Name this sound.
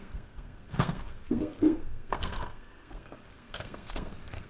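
dishes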